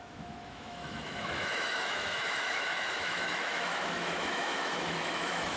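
JR Central 311 series electric train passing over a level crossing. Its rolling noise builds from about a second in and stays loud from two seconds on, with several steady high-pitched tones. The crossing's warning bell rings at the start, then is drowned out by the train.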